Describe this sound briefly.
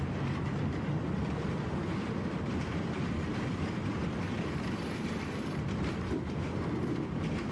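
Tram running on its rails, heard from inside the car, with the clatter of its wheels over the rail joints.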